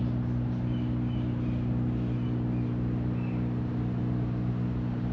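Large air cooler running: a steady rush of fan air over a low motor hum. A bird chirps repeatedly in the first few seconds.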